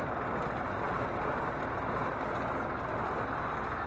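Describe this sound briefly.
Fordson Dexta tractor's three-cylinder diesel engine running steadily at an unchanging speed, heard close up from the driver's seat.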